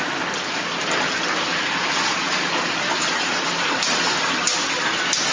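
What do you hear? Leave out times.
Whole chickens deep-frying in a large vat of hot oil: a steady sizzling hiss of bubbling oil, with scattered light clicks of metal tongs and skimmer against the fryer.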